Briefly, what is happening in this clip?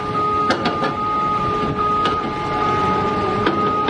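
Machinery of a large lattice-boom crawler crane whining steadily in a few fixed pitches, with irregular clicks and knocks over it.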